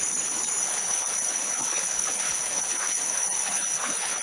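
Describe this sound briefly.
Stream water rushing.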